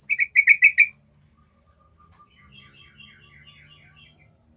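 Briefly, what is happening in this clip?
Yellow-vented bulbul singing.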